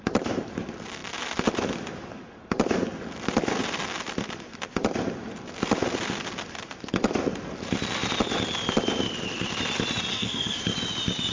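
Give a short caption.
Maximum Showtime Category 3 combination roman candle firework firing a steady string of shots that burst in crackling stars.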